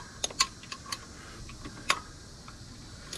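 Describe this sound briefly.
Ratchet wrench clicking as the bottom thermostat housing bolt on a Hemi engine is turned.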